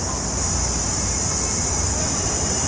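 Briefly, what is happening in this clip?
Steady outdoor background: an even, high-pitched hiss over a low rumble.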